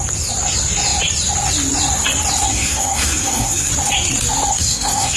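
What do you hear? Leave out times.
Outdoor rural ambience.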